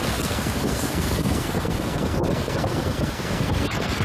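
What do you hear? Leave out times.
Heavy beach-break surf crashing and washing up a shingle beach, with strong wind buffeting the microphone.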